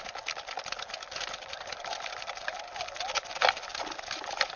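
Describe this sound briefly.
Foil potato-chip bags crinkling and rustling as they are handled and piled on a table: a run of irregular sharp crackles. The sound is thin.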